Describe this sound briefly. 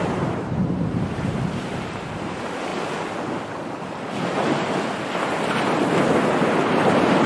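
Small waves washing onto a sandy shore of a calm sea, swelling and falling in slow surges.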